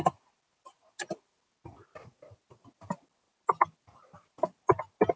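A few light, scattered clicks and taps, sparse at first and coming more often in the last couple of seconds.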